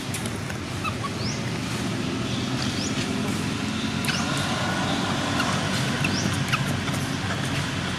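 Short, high, rising chirps or squeaks, about one a second, over a steady outdoor background hum.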